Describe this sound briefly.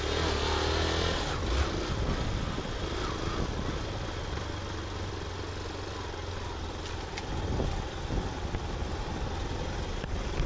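Motorcycle engine running steadily while riding over a rough dirt track, with a few short knocks from the bumpy ground.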